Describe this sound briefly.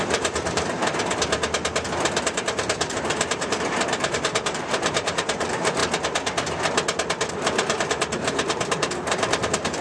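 Goliath roller coaster train climbing its chain lift hill: a rapid, steady clacking from the lift chain and the anti-rollback ratchet beneath the cars.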